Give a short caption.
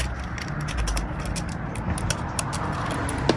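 Light clicks and scraping of a small hand ratchet and metal parts as bolts are taken out of a winch control box.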